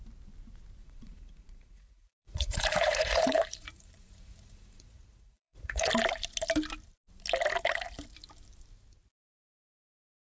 pouring can
Recorded two can / tins with beer
soda, drink, beverage, can, aluminum, liquid, glass, pouring, tin